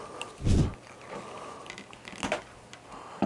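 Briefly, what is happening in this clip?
Wire strippers cutting and stripping 22-gauge solid hookup wire: a few separate sharp clicks and snips.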